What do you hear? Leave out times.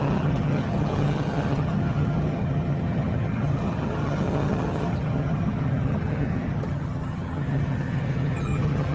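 Harley-Davidson Pan America 1250's liquid-cooled V-twin engine on its stock exhaust, heard from the saddle while riding hard. The engine pitch climbs and drops again and again as the throttle is opened and closed.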